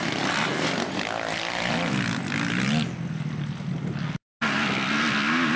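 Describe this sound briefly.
Racing quad bike engines revving hard, the pitch rising and falling as the riders accelerate, shift and back off over the jumps and climbs.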